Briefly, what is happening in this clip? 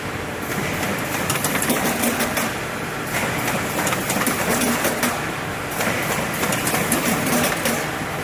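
Automatic corrugated cardboard partition assembly machine running: continuous mechanical clatter with many rapid clicks and knocks.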